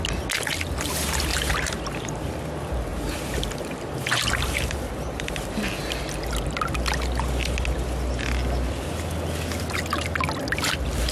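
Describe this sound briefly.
Shallow river water splashing and sloshing in short, irregular bursts as a person wades and gropes with her hands in the shallows, over a steady low rumble.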